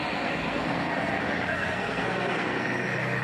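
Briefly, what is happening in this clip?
A motor vehicle's engine passing.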